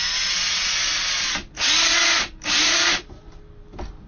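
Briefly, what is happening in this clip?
DeWalt 18V cordless drill running.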